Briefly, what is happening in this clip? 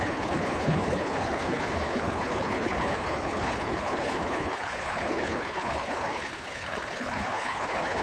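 The Lower Deschutes River flowing: a steady, faint rush of moving water.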